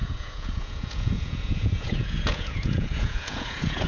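Traxxas Summit RC truck climbing a concrete curb: its electric motor whirring and sharp knocks as the wheels strike the curb, over loud, uneven low rumbling.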